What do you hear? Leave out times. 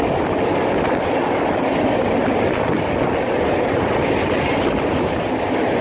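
A freight train of cement hopper wagons behind a Newag Dragon 2 electric locomotive runs through the station.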